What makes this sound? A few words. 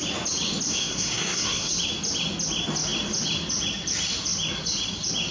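chirping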